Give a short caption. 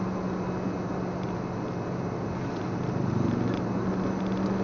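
Steady drone of a vehicle's engine heard from inside the cab, with tyre hiss on the wet road.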